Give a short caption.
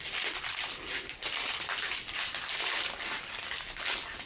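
Small plastic sachets of diamond-painting drills crinkling and rustling as they are handled and leafed through by hand, the bags being checked and counted.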